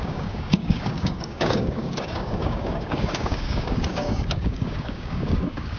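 Wind buffeting the microphone and water rushing along the hulls of a Taipan 5.7 sailing catamaran, a steady rumbling noise, with several sharp knocks and clicks from the boat's gear in the first few seconds.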